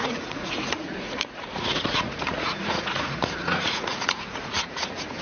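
Street noise picked up by a handheld camera carried along a pavement at walking pace: a steady rushing hiss with irregular clicks and knocks.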